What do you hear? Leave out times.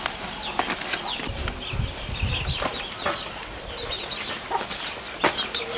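Chickens clucking faintly.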